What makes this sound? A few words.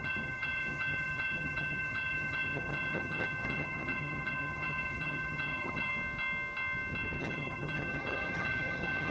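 train horn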